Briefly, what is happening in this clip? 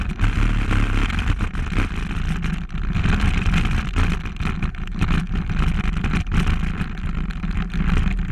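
Steady ride noise from a camera on the handlebars of a vehicle travelling a dirt trail: a loud, continuous low drone with frequent rattles and knocks from the bumps.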